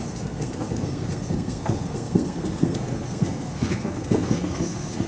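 Dry-erase marker writing on a whiteboard: a faint run of irregular small taps and brief squeaks as the letters are drawn.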